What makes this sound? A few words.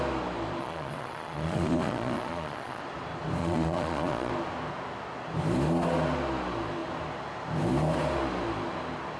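car exhaust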